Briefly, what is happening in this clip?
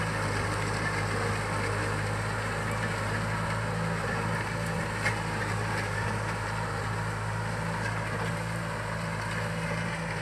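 Kubota M6040SU tractor's four-cylinder diesel engine running steadily under load while pulling a disc plough through the soil.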